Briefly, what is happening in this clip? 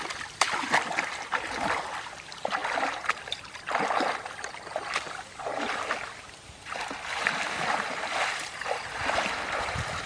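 Shallow muddy water splashing and sloshing in irregular bursts as hands grope and churn through it.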